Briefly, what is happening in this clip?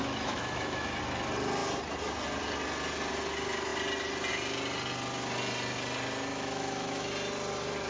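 Log-to-sawdust machine running under load: its rotating blades grind wood logs fed in on the belt conveyor, a loud continuous grinding and rasping over a steady drone.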